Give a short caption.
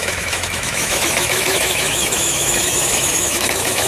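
RocHobby 1:18 scale Unimog RC crawler's small electric motor and gearbox whining under load, with its tyres crunching and ticking over loose stones and dirt as it climbs.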